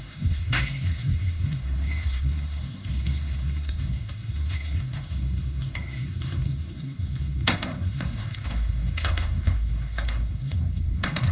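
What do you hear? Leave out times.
Frikadellen being turned over one by one in a stainless steel frying pan with a knife and fingers: clicks and scrapes of the knife on the pan and knocks of handling, over a faint sizzle of the patties frying in a little oil.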